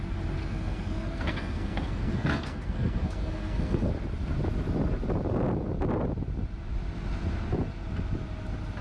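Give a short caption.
Heavy diesel vehicle running with a steady low rumble, broken by several sharp knocks and clanks.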